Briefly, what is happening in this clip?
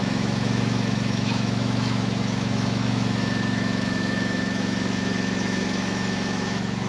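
Seco Starjet P4 lawn tractor engine running steadily at idle.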